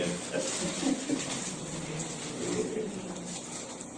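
A man's low, indistinct voice murmuring, fading toward the end.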